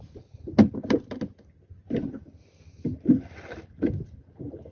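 Handling knocks on a small boat as fishing gear is moved about: a few sharp clicks about a second in, then dull thumps against the hull and a brief hiss.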